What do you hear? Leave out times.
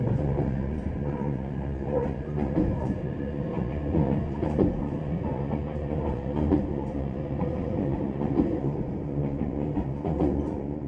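A local train running along the line, heard from inside the carriage: a steady rumble with irregular knocks as the wheels clatter over rail joints (gatan-goton).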